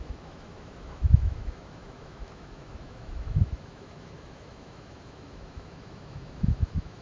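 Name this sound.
thumps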